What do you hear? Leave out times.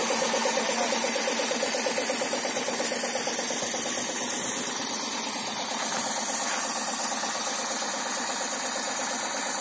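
Stationary engine running steadily on wood gas from a farm-built gasifier, driving a generator.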